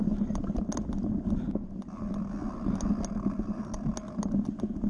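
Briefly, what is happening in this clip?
Mountain bike riding fast down a dirt forest singletrack: a steady low rumble of the tyres on the trail, with frequent sharp rattles and clicks from the bike over bumps.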